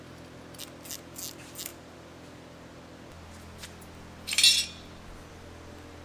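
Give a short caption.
Light metallic clinks and taps of small parts being handled under a truck, over a steady background hum.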